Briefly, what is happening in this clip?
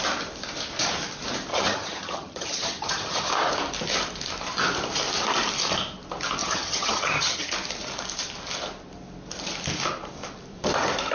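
Wrapped trading-card packs crinkling and rustling in irregular bursts as they are handled and taken out of a cardboard hobby box.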